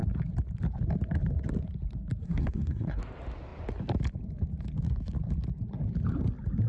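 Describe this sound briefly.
Underwater sound picked up by a submerged camera: a loud, deep, muffled rumble of moving water with gurgling and many sharp clicks and knocks.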